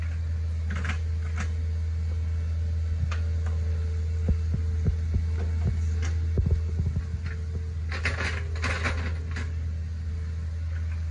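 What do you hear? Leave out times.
Hitachi ZX48U mini excavator's diesel engine running steadily under load while the bucket digs out a ditch. A few sharp knocks come from the bucket working in the trench.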